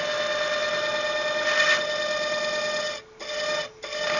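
Woodturning texturing tool's wheel pressed against a wooden canister spinning on the lathe at about 500 rpm, making a steady buzzing rattle as it cuts a textured band. Near the end it cuts out briefly twice and starts again.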